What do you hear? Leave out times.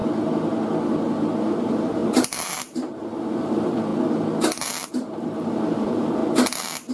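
MIG welder stitch-welding a butt joint in auto body sheet metal.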